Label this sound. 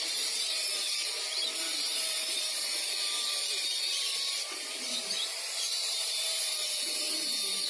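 pigeon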